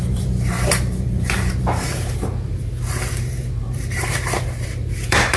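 Silicone spatula smoothing cheesecake batter in a metal springform pan: faint soft scrapes over a steady low hum, then, near the end, a quick run of about eight sharp taps, several a second.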